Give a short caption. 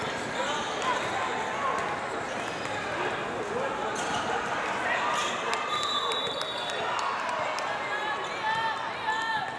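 Basketball being dribbled on a hardwood court in a large, echoing hall, with sneakers squeaking several times and a steady babble of players' and spectators' voices.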